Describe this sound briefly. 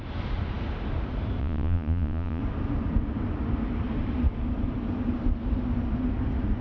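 Jet engines of a Boeing 777-300ER (GE90s) running on the runway: a loud, steady rumble with a low hum that starts and stops abruptly.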